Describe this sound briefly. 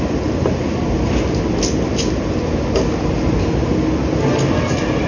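Steady low rumbling background noise with a faint hum. Over it come scattered faint crisp clicks and crackles from an onion being cut by hand with a knife.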